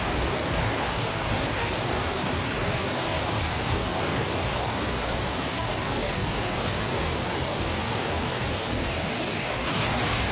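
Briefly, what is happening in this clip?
Stream water rushing over a small rocky cascade.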